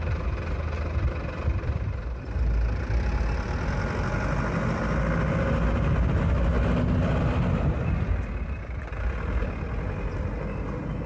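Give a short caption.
Diesel engines running.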